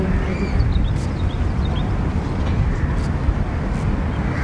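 Steady low outdoor rumble, with a few faint bird chirps above it.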